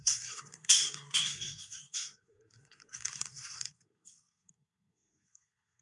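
Sheets of paper and thin plastic packets rustling and crinkling as they are handled, in irregular bursts that stop about four seconds in.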